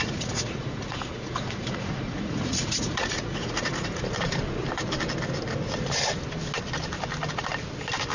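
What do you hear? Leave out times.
A felt marker squeaks on tyre rubber.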